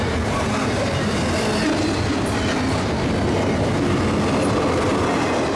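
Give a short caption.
Freight train rolling past close by, with steady wheel and rail noise and clacking over rail joints, and faint wheel squeal now and then.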